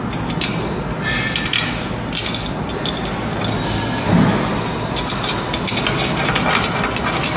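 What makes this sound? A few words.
nut and bolt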